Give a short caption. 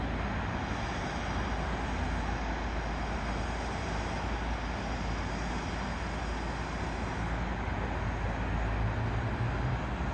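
De Havilland Canada Dash 8 Q400 climbing away after takeoff, its twin Pratt & Whitney PW150A turboprops and six-blade propellers making a steady drone with a low hum underneath.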